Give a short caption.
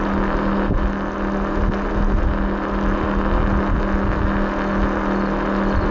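A vehicle's engine running at a steady pitch, heard from on board, with frequent low thumps and buffeting.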